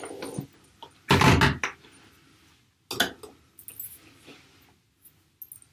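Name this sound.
dog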